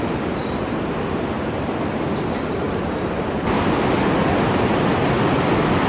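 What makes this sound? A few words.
river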